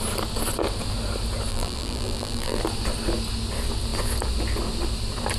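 Close-up chewing of a fried chicken drumstick: scattered wet mouth clicks and smacks, with the sharpest click about half a second in.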